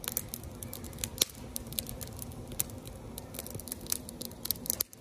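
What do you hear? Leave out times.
A dry-twig wood fire crackling under a cooking pot, with many scattered sharp snaps and clicks as twigs burn and are handled.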